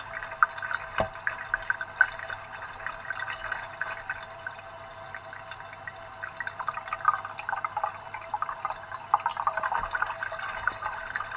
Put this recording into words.
water inflow, contact mic recording